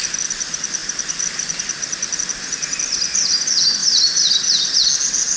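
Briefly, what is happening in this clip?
A steady, high insect trill runs without a break while birds sing short phrases several times.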